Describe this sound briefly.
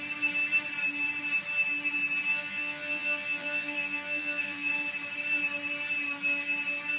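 Bauer 20-volt cordless random orbital sander running steadily on plywood with a 100-grit pad, a high motor whine whose pitch wavers only slightly.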